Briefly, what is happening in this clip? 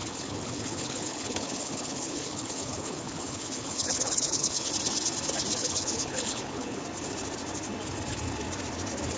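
Hands rubbing the polished surface of a carved wooden door with folded pads, a steady scratchy rubbing made up of quick back-and-forth strokes.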